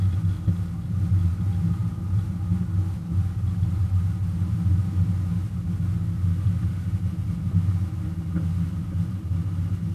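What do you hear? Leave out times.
Engine of a miniature ride-on train's diesel-style locomotive running steadily as the train rolls along, a low continuous rumble.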